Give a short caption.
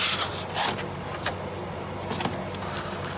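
Paper sheets being handled and shifted on a desk.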